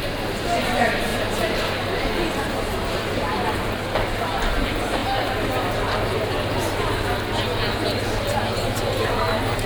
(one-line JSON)
{"title": "Oxford Brookes University - Headington Campus, Gipsy Lane, Oxford - forum ambience", "date": "2014-03-11 16:40:00", "description": "walking in the forum cafe at Oxford Bookes University campus.\n(Sony PCM D50, OKM2)", "latitude": "51.75", "longitude": "-1.23", "altitude": "102", "timezone": "Europe/London"}